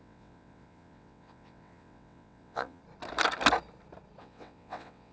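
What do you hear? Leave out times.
Bursts of rattling and scraping on a Tamiya Lunch Box radio-controlled truck's plastic body, picked up by the camera mounted on its roof, coming in five separate clusters. A steady low hum runs between them.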